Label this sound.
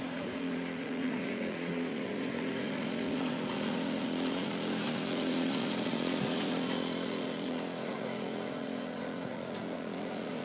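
lawn tractor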